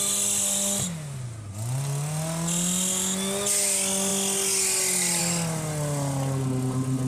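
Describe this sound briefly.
Off-road 4x4 truck's engine held at high revs as it churns through deep mud.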